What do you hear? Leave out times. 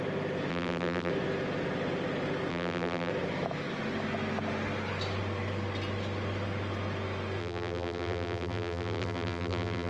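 New Holland tractor's diesel engine running steadily under load from inside the cab, pulling a disc cultivator through the soil.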